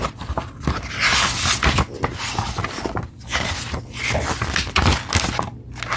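Paper pages of a paperback picture book being turned by hand: uneven rustling of the sheets with a few sharp, crisp snaps as pages flip over.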